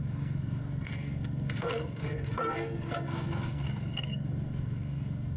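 Ice being knocked loose and lifted out of a dog's water bowl frozen solid overnight: two sharp clunks with a short ring, about two and two and a half seconds in, among a few lighter knocks. A steady low hum runs underneath.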